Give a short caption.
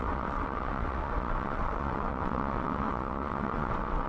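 Steady road and tyre noise of a car cruising at highway speed.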